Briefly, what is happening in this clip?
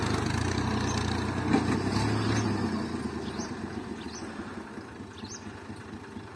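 Massey Ferguson 260 tractor's three-cylinder diesel engine running as it hauls a heavily loaded trolley.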